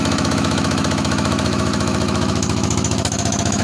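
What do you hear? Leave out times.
Peter 16 HP single-cylinder diesel engine running steadily.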